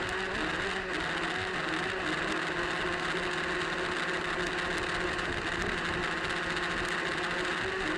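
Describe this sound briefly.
Motor of a radio-controlled CC Lee Victory powerboat running steadily while the boat is under way, heard close up through a tiny keychain camera on its deck.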